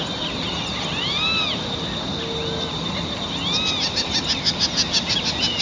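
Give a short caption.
Campo flickers calling.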